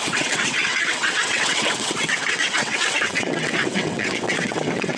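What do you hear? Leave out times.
A flock of mallard ducks quacking, many birds calling at once in a dense, continuous chatter.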